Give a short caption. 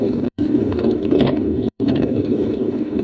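Car driving, its road and engine noise heard from inside the cabin as a steady rumble.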